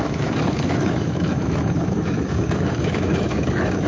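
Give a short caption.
Rumble of a small ride-on cart's rubber wheels rolling fast over rough asphalt.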